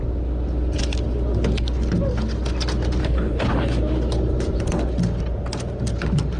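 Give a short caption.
A boat's engine running with a steady low hum, with scattered sharp clicks and knocks on deck.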